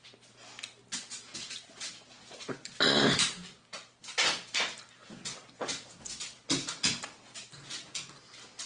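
Close eating sounds of lobster meat: chewing, lip smacks and small clicks of shell being picked apart by hand. A much louder sound lasting about half a second comes about three seconds in.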